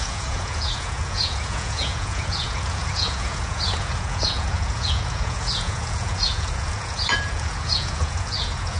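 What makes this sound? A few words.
animal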